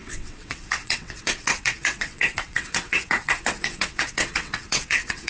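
A lump of mixed minced meat being slapped rapidly from palm to palm to shape it for lula kebab. It makes a fast, even run of sharp smacks, about five or six a second, starting about half a second in.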